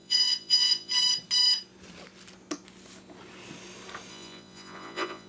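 DJI Phantom 2 Vision quadcopter beeping at power-on: four short identical beeps in quick, even succession, followed by faint handling rustle and a couple of light clicks.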